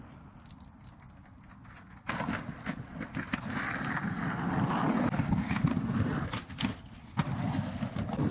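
Skateboard wheels rolling over concrete, with sharp clacks of the board striking the ground. The rolling starts suddenly about two seconds in, and two loud clacks come close together past the middle.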